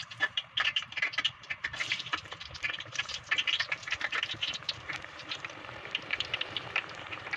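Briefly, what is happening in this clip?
Eggplant slices frying in hot oil in a pot.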